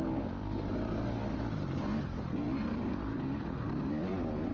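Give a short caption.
Small-bore two-stroke enduro dirt bike engine, heard close up from the rider's on-board camera, its pitch rising and falling over and over as the throttle is worked.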